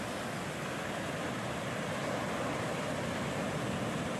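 Ocean surf breaking and churning against a rocky shore: a steady rushing wash that does not let up.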